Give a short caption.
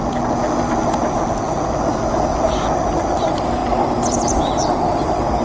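Steady outdoor background noise.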